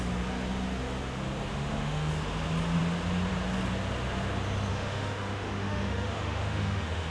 Via Capuano, Trieste, Italy - at night, a TV, someone's coming home
on the stairs below Via Capuano, weekend night, sound of a TV through an open window, someone climbs up the stairs and enters a door.
(SD702, AT BP4025)
7 September 2013, 01:00